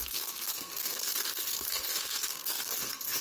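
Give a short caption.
Clear plastic wrapper crinkling and tearing as it is pulled off a stack of trading cards.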